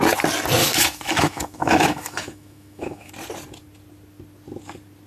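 Paper rustling as printed sheets are handled and unfolded. The rustling is strongest in the first two and a half seconds, followed by a few fainter rustles.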